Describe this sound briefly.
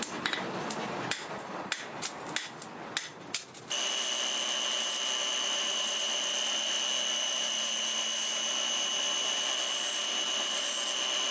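Hammer blows on a red-hot steel knife blade on an anvil.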